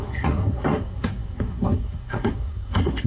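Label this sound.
hand tapping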